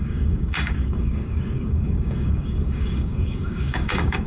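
Steady low outdoor rumble with a few sharp clicks: one about a second in, then a quick run of three or four near the end.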